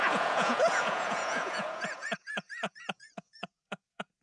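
A crowd laughing loudly at a punchline. About two seconds in this gives way to a man's high, wheezing laugh in short rapid gasps, about four a second, that tails off.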